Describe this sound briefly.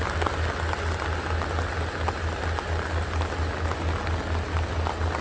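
Low, steady drone with a fast, even pulse, heard from inside a moving vehicle, under an even hiss like heavy rain.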